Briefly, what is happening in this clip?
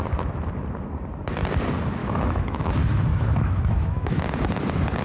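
Fireworks display: aerial shells bursting in quick succession over a continuous low rumble.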